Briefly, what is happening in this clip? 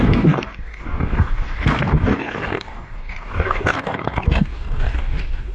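Water splashing and churning in uneven bursts as a swimmer strokes along with a camera at the surface, the microphone dipping under and back out, so the splashes alternate with muffled underwater gurgling.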